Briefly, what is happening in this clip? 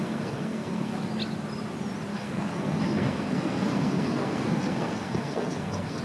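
Outdoor beach ambience.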